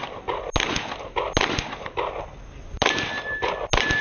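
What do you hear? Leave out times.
Pistol shots fired in fast strings of several shots, broken by short pauses, as a semi-automatic handgun is shot through a practical-shooting stage.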